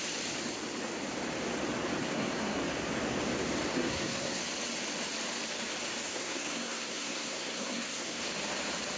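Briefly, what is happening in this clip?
A John Deere 43 corn sheller running as it shells ears of popcorn, a steady loud rattle and rush of ears, kernels and cobs going through the machine, driven by a John Deere 720 two-cylinder tractor.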